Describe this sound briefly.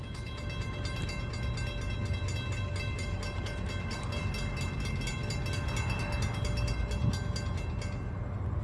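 Railroad grade-crossing warning bell ringing rapidly and steadily while the gates come down, over the low rumble of an approaching Florida East Coast Railway train.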